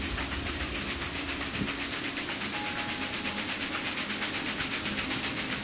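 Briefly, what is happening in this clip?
Large metal waterwheel turning, with water rushing and splashing through it in a quick, regular pulse.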